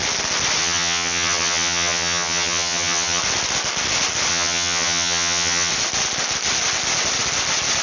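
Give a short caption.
Strings of red paper firecrackers going off in a rapid, continuous rattle of bangs.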